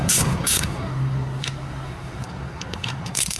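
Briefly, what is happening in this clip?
Ratchet wrench clicking in short runs and metal tools clinking as bolts are fitted during reassembly of a diesel engine's intake manifold and EGR valve, over a low steady hum.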